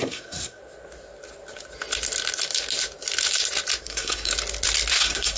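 The foil wrapper of a Topps Prime football card pack being torn open and crinkled by hand, a dense crackling that starts about one and a half seconds in.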